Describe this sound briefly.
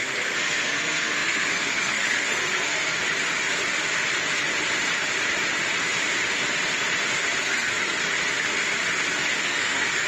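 Waterfall pouring over rock and splashing onto boulders in a shallow pool: a steady, even rush of falling water that does not change.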